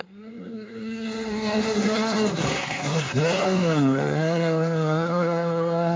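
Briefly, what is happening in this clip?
Škoda Fabia R5 rally cars at full throttle on gravel, the turbocharged four-cylinder engines revving hard, their pitch climbing and dropping with the gear changes, and the tyres scrabbling on loose gravel. Several passes are cut together, so the sound changes abruptly a few times.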